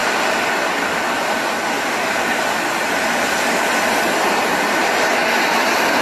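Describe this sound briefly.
HP 15s-du1014tu laptop's built-in speakers playing a nature video's soundtrack: a steady rushing sound with faint held tones, thin in the bass.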